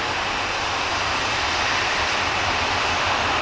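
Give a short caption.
Jet engines of a Boeing 737-800 running during pushback: a steady rushing noise that slowly grows louder.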